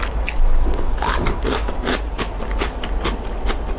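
Close-miked chewing of crisp raw cucumber: irregular crunches and wet clicks, a few a second.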